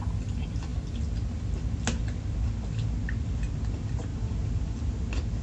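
Eating sounds: a fork and spoon clinking against a metal pot of noodle soup, with chewing, over a steady low hum. The sharpest clink comes about one and a half seconds in.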